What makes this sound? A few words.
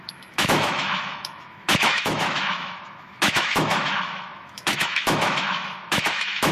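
pistol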